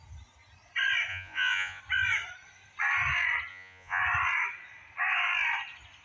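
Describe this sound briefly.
Six harsh, crow-like caws.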